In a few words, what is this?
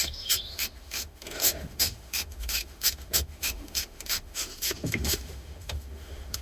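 ratchet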